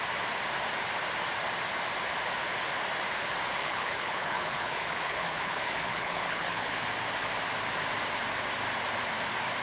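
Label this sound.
noise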